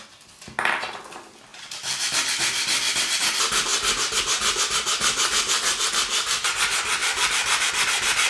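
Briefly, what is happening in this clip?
Small wooden knife handle rubbed by hand back and forth on a sheet of sandpaper laid flat on a bench. A few uneven scrapes come first.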